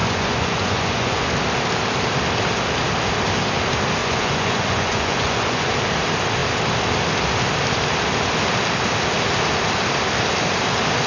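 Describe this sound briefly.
Steady rain falling during a thunderstorm.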